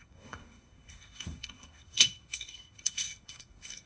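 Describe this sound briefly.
Scattered metallic clicks, clinks and small knocks of hand tools and parts being handled on a workbench, as an Allen key works the hex screw inside a hydraulic joystick pilot valve.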